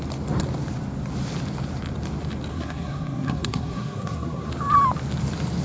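Cats eating from food trays: faint scattered ticks and crunches over a steady low background hum. One short, slightly bending call sounds about two-thirds of the way through and is the loudest sound.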